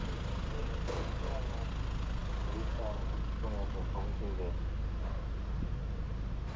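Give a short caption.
Street ambience.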